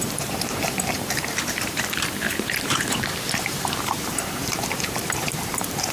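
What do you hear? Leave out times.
A dog chewing and nibbling a pumpkin muffin in a metal bowl: faint, irregular clicks and smacks of eating.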